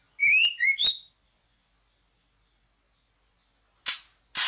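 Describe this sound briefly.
White-rumped shama (murai batu) calling.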